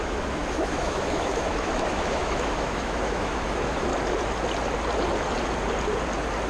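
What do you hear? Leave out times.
Creek water running steadily, an even rushing wash with no distinct events.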